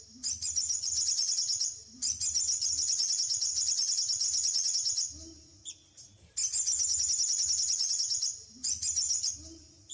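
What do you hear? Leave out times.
Male olive-backed sunbird singing.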